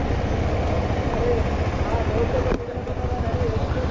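KTM 390 Adventure's single-cylinder engine running at low revs, a steady low pulsing thrum, with one sharp click near the middle.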